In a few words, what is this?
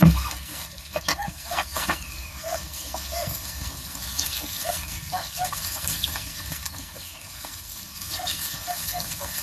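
puppy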